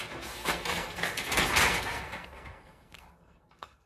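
A garage door being pulled shut: a rumbling slide that builds to its loudest about one and a half seconds in, then dies away, followed by a few sharp clicks near the end.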